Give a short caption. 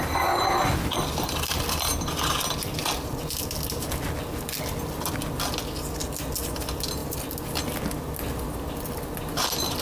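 Crisp-cooked bacon strips being broken and crumbled by hand into a dish: a scattered run of small sharp crackles and snaps.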